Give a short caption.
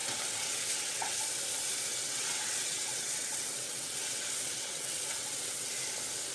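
Chicken thigh pieces frying in oil with onion, garlic, ginger and chili in a non-stick pot, a steady sizzle with a few light scrapes and knocks of the stirring spoon.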